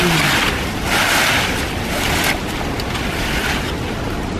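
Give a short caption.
Fine-mesh fishing net being hauled by hand through water and dense floating weeds.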